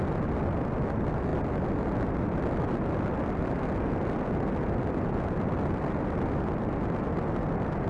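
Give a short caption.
Steady, unbroken in-flight noise of a light aircraft: a low rushing of wind and engine that doesn't change.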